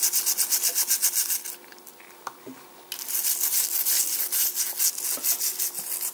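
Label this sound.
scrubbing brush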